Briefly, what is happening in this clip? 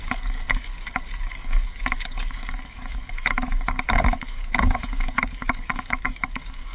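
GoPro camera mount rattling steadily as the mountain bike runs down a gravel path, with a few harder knocks over bumps.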